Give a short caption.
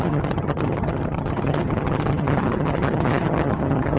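Steady wind noise buffeting the microphone of a rider on a moving two-wheeler, over the vehicle's running and road noise.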